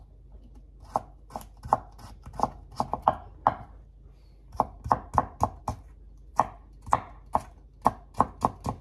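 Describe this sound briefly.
Kitchen knife cutting a carrot on a wooden cutting board.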